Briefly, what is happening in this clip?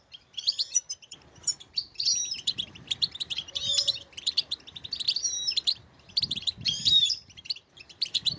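European goldfinch singing: a long, fast run of high twittering chirps, trills and buzzy notes.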